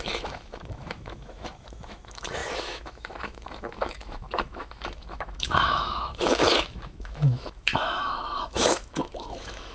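A person eating close to the microphone: chewing and biting with wet, crackling mouth noises, and a few louder bites along the way.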